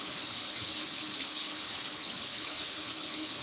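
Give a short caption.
Garden hose pouring a steady stream of water over a metal gas grill.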